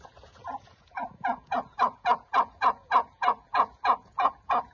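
A turkey calling in a fast, even series of about fourteen harsh notes, roughly three a second. The notes start about a second in, grow louder and break off suddenly. It is the noise the host says turkeys make when they see a stranger.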